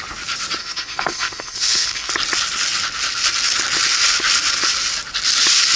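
Footsteps and rustling through tall dry grass, swelling near the end, with a single sharp click about a second in.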